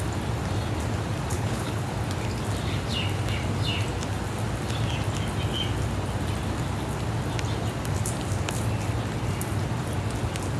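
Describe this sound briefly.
Light rain falling, with scattered drop ticks over a steady low hum.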